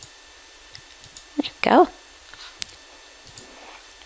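A few faint computer mouse clicks over a steady low hiss, with one brief voiced sound about two seconds in.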